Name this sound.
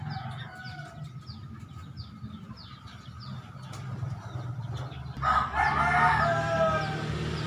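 rooster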